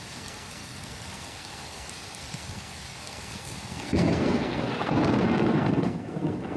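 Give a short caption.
Heavy rain falling steadily on a flat concrete rooftop.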